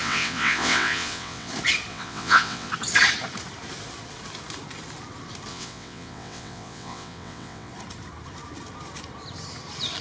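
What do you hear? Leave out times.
Dry leaf litter crackling and rustling as macaques move over it.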